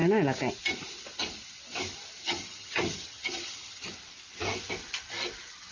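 Spoon stirring and tossing shredded red cabbage in an earthenware pot on a gas flame: repeated scraping strokes, a few a second, over a light sizzle. A voice is heard briefly at the start.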